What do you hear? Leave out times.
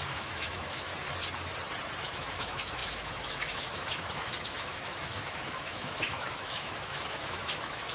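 Steady rain falling on a wet, puddled walkway: a continuous even hiss dotted with many small drop ticks and splashes.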